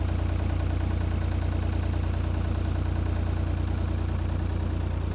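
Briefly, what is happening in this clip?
Farm tractor engine idling steadily.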